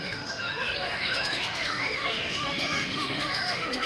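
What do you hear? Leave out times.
Several caged white-rumped shamas singing at once, a dense, unbroken jumble of rapid, varied whistled phrases and trills with no pause.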